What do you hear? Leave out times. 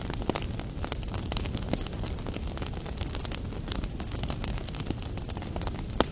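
Crackling wood fire: a steady hiss of burning with frequent sharp crackles and pops.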